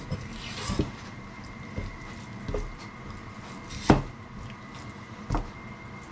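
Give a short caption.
A knife knocking and tapping on a cutting board as a large soft-shelled turtle is cut apart at the joints: irregular sharp knocks, about eight louder ones spread out, over a faint steady hum.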